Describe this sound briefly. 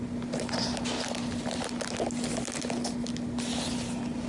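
Paper crinkling and rustling in short, irregular crackles as a cross-stitch kit's printed chart and floss bundles are handled, over a steady low hum.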